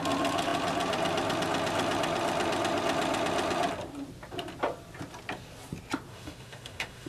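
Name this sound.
sewing machine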